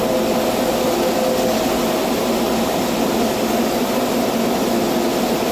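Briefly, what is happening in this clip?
MTR Tung Chung Line train standing at the platform with a steady loud hum from its onboard equipment.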